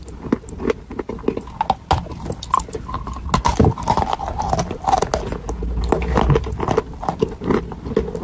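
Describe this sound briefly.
Close-miked biting and chewing of a chunk of dry clay.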